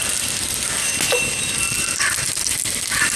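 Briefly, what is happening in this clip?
Drops of rice and urad dal batter frying in hot oil in a kadai.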